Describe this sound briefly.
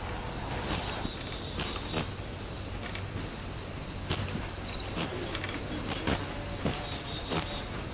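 Woodland ambience sped up threefold.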